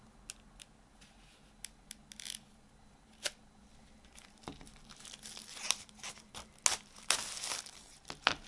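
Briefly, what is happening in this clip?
Clear plastic shrink-wrap on a CD case being slit with a folding knife and peeled off.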